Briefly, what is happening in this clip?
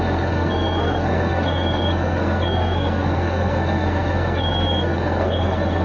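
Smoke alarm sounding in the standard three-beep pattern: three short high beeps, a pause.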